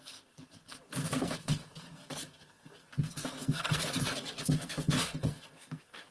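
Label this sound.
cat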